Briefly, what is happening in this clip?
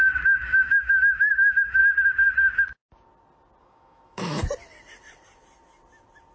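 A small plastic toy pea whistle held in a golden retriever's mouth shrills a steady high note.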